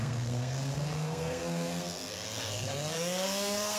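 Several derby cars' engines revving hard. One climbs in pitch about two-thirds of the way through and eases off at the end, over a steady hiss of tires and crowd.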